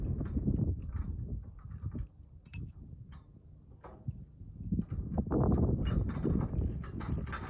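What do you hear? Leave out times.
Hand wrench tightening the nuts of a U-bolt on a steel squeeze-chute frame.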